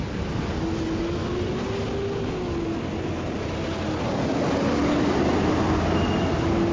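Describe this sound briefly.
Autorack freight cars rolling past on the rails, a steady noise of steel wheels on track.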